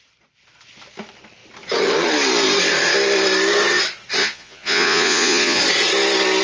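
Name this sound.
power tool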